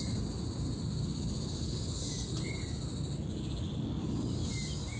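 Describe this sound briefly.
Steady high-pitched insect drone.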